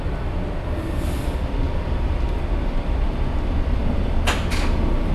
Zhongxiao Fuxing Station - soundwalk
Zhongxiao Fuxing Station, In the process of moving escalator
Binaural recordings, Sony PCM D100 + Soundman OKM II
台北市 (Taipei City), 中華民國, 3 April